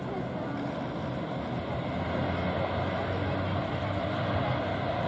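De Havilland Canada Dash 8-400 turboprop airliner's engines and propellers running at high power as it rolls fast along the runway: a steady drone with a low hum that grows louder about two and a half seconds in.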